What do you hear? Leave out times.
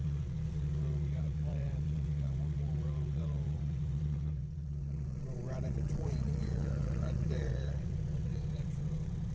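Small farm tractor engine running steadily as the tractor drives over a tilled field, its note dipping and changing pitch a few times.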